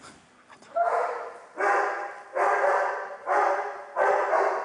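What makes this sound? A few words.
dog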